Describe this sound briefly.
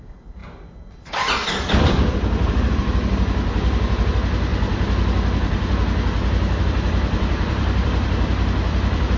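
Polaris Ranger side-by-side's engine cold-started.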